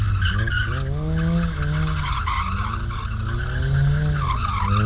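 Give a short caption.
A car drifting.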